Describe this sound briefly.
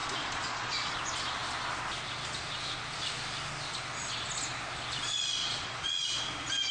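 Blue jays calling.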